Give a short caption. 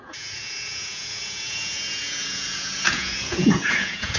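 A small battery-powered toy's electric motor whining steadily.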